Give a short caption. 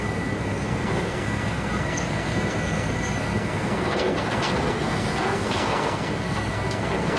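Hydraulic excavator's diesel engine running steadily, with a steady high whine, while its demolition attachment tears into the building.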